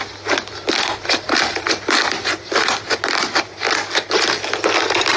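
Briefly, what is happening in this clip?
Hands pressing, squeezing and kneading slime: a dense run of crackling, popping and squishing.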